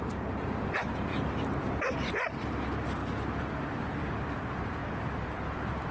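A dog barking three times, short sharp barks, the last two close together.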